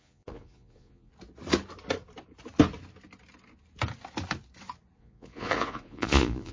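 Kitchen handling clatter as a stainless steel tray is put into a refrigerator: a string of sharp knocks and rattles against the fridge shelves and door, the loudest about halfway through.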